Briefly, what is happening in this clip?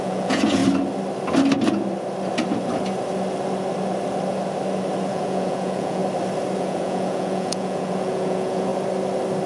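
Kubota SSV65 skid steer's diesel engine running steadily with a strong whine.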